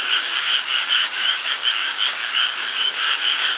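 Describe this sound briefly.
Chorus of many frogs calling together, a dense, rapid, unbroken trilling.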